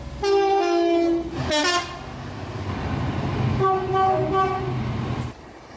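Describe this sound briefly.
Horns of several British trains sounding one after another: short blasts that step between two or more pitches, repeated many times, with the rumble of passing trains beneath.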